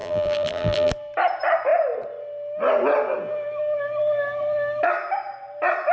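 Dogs howling: long howls held on one steady pitch, broken up by shorter wavering howls, with a few sharp knocks about half a second in.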